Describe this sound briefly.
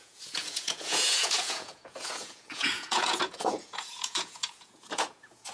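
Paper being handled and pressed during craft work.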